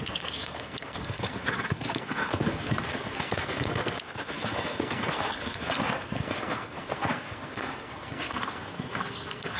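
Hoofbeats of a ridden horse cantering on a loose arena surface, an uneven run of muffled strikes that is loudest in the middle.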